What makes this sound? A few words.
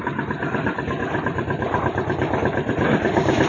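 motor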